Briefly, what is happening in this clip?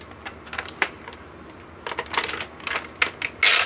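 Hard plastic clicks, knocks and rattles as a Buzz Bee Air Warriors Stryker Force foam dart blaster and its foam darts are handled.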